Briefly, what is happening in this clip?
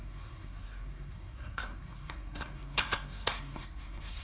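Small hard-plastic clicks and rubs from handling a Sigma 70-200mm F2.8 telephoto lens as its front cap comes off and its hood is fitted on the front of the lens. There are about a dozen short clicks.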